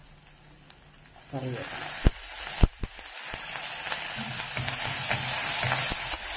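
Tempering in hot coconut oil in an iron kadai: curry leaves go into the oil with dried red chillies and shallots and start sizzling loudly about one and a half seconds in, with a few sharp clicks soon after, and the sizzle keeps up steadily.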